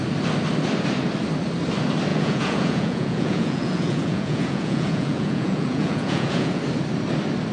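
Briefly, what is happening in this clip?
Freight train of covered hopper cars rolling steadily across a steel truss bridge.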